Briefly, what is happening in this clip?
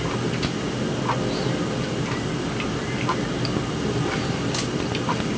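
A person chewing a mouthful of cake, faint.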